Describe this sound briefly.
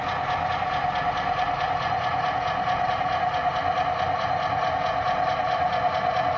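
Model diesel locomotive running slowly, its engine sound steady and growing slightly louder as it comes closer.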